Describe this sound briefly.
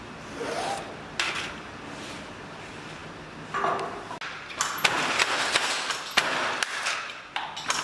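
Jacquard hand loom weaving silk velvet: repeated wooden knocks and clacks from the loom's working parts.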